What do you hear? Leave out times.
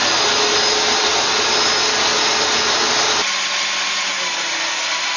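Benchtop table saw ripping pallet wood into thin strips. Its motor whine dips and recovers as each board is fed, across several cut-together takes.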